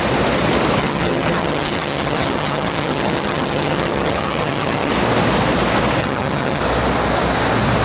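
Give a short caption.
Steady rush of wind and waves on an open shore, with wind buffeting the microphone.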